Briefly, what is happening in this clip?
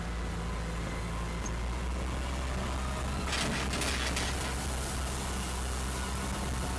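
Forklift engine running with a deep, steady note as heard from the operator's seat.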